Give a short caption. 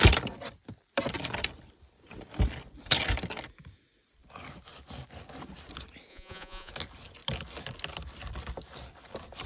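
Knife slicing and scraping along a fish on a wooden board while it is filleted.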